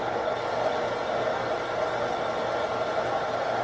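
Bridgeport vertical milling machine running a straight-across cut under power feed: a steady whir of the spindle with the end mill cutting through the workpiece.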